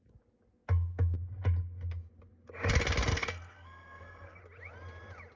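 High-torque cordless impact wrench on a combine dual-wheel lug nut: a few short bursts of the motor, then a burst of loud hammering as the nut breaks loose, then the motor whining freely for about two seconds, its pitch rising and falling with the trigger, as the nut spins off. It stops near the end.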